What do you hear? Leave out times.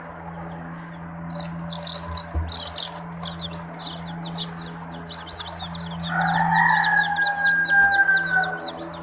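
Australorp chicks peeping constantly, a stream of short, high, falling cheeps.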